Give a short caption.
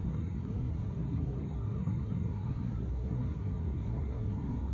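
Steady cabin noise of a high-wing turboprop airliner in descent on the landing approach, heard from inside the cabin: an even, loud, deep hum that does not change.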